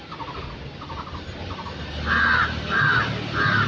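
A crow cawing three times, evenly spaced about two-thirds of a second apart, after fainter quick chattering calls in the first two seconds.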